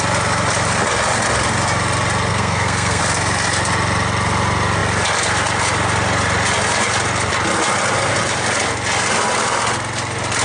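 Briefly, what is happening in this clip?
Vezdekos TS 1000 walk-behind brush mower with its small petrol engine running steadily under load as its blades chop through dense brush and saplings, with irregular cracking and snapping of woody stems throughout.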